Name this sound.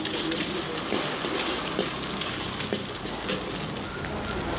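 frying food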